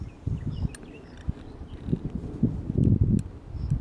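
Handling noise from a camera tripod being set up in long grass: irregular low bumps and rustles, with a couple of sharp clicks about one and three seconds in.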